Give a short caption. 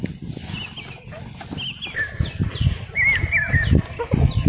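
Outdoor ambience.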